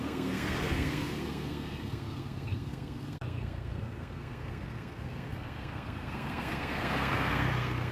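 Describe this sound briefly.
Road traffic on a busy main road.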